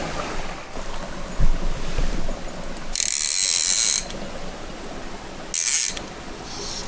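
Fly reel's click-and-pawl ratchet buzzing as line is pulled off it. There is one burst of about a second, a shorter one about two seconds later, and two faint short pulls near the end.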